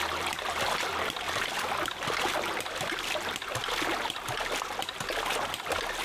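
Hydraulic ram pump being primed by hand: its brass top (waste) valve is pushed open again and again, water spurting and splashing out of it, with sharp clacks about twice a second as the valve snaps shut. Each push builds pressure in the pump's tank.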